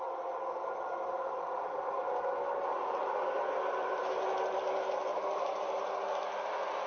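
ESU LokSound 5 DCC sound decoder in a brass HO-scale model of a JR East E353 limited-express train, playing the train's running sound through the model's speaker: a steady electric-train whir with a faint whine in it. It grows a little louder as the model comes closest, about four seconds in.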